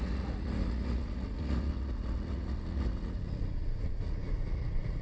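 A vehicle's engine running under a loud low rumble, its engine note shifting about three seconds in.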